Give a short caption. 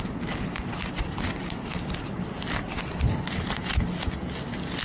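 Hands picking and tearing at the top sheet of a disposable sanitary napkin, a plastic-like non-woven layer that is hard to tear.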